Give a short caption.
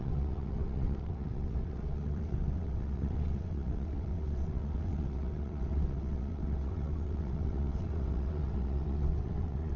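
Steady low road and engine rumble inside the cab of a Kia Bongo III Coach campervan cruising on a highway.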